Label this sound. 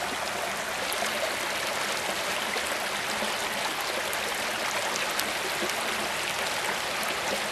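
stream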